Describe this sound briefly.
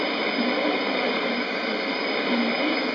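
Trans World Radio shortwave broadcast on 11635 kHz heard through a communications receiver: a voice sunk in steady hiss and static, with a thin steady high whistle.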